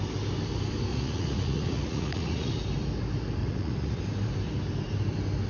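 Steady low mechanical rumble, like a motor or traffic running in the background, with one small sharp click about two seconds in.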